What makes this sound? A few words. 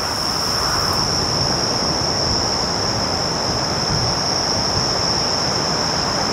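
insect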